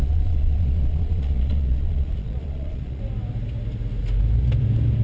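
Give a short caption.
Car engine and road noise heard from inside the moving car's cabin.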